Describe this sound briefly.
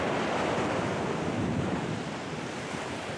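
Small sea waves breaking and washing up a sandy beach.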